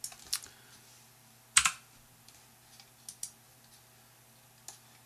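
A few scattered clicks of a computer keyboard and mouse, the loudest about one and a half seconds in, over a faint steady low hum.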